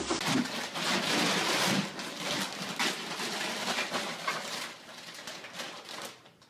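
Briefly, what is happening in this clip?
A plastic bag rustling and crinkling in repeated bursts as a cat struggles about with its head inside it, with quieter gaps in between.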